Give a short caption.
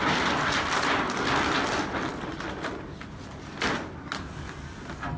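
Large sheet of plastic smart film crackling and rustling as its clear adhesive backing liner is peeled away.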